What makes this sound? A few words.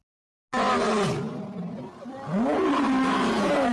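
horse, lion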